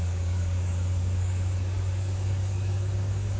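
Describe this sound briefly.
Iveco S-Way race truck's diesel engine heard from inside the cab on a fast lap, a loud low drone that briefly dips a few times. A high whistle rises and falls several times over it.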